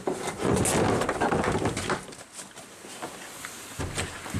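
Plastic kayak being slid off another kayak on a trailer: its hull scrapes and knocks against the one below. The loudest scraping comes about a second in, followed by scattered lighter knocks.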